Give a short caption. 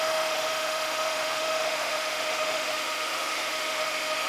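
Electric countertop blender motor running steadily with a whir while soybean oil is drizzled in, emulsifying an egg-and-mayonnaise salad dressing.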